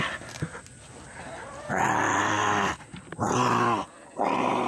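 A man's voice growling dinosaur roars for a puppet: three drawn-out growls starting about two seconds in, the first the loudest and longest.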